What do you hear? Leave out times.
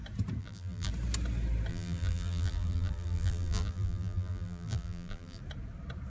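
A car's turn-signal indicator clicking at an even pace inside the cabin while the engine idles.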